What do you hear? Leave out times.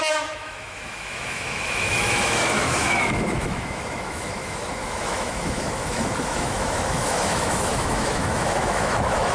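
Freight train passing through a station at speed.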